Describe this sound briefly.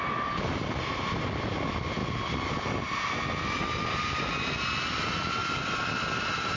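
B-52 bombers' jet engines whining steadily as the aircraft taxi, over a heavy rumble.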